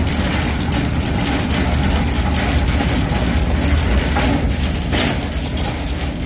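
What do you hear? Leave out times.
Wire shopping cart being pushed along a concrete floor, its wheels rumbling and the metal basket rattling steadily.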